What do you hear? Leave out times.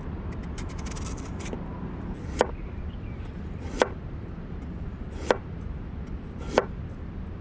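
A large curved kitchen knife slicing raw vegetables, potato and zucchini, on a wooden cutting board.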